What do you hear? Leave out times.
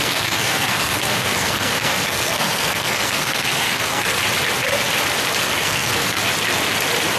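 Steady heavy rain falling on a flooded street, with water streaming off the edge of a roof.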